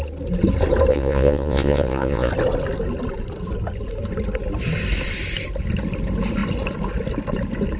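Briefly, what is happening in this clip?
Muffled underwater sound picked up by a diving camera: a low rumble of water movement, with a few gurgling bursts of rising air bubbles.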